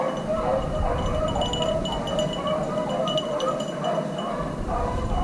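A pack of beagles baying on a rabbit's track: overlapping hound voices in short, repeated pitched calls, with a faint steady high ringing tone over them.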